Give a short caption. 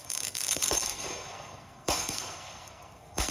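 Fireworks going off.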